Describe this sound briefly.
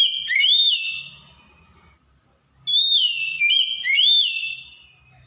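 Oriental magpie-robin (kacer) singing: two loud phrases of clear whistled notes that slide up and down.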